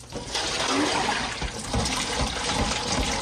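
Kitchen tap water running into a sink, starting about half a second in, with a few light clinks of utensils being washed.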